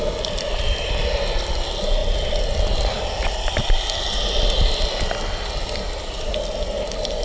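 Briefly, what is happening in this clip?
Underwater ambience picked up by a submerged camera: a steady low, muffled rumble with swells of hiss and scattered faint clicks.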